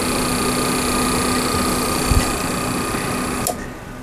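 APC RS 1500 UPS running on battery: the inverter's steady hum with a high whine and its cooling fan. Near the end a sharp click as the transfer relay switches back to mains power, and the hum and fan stop.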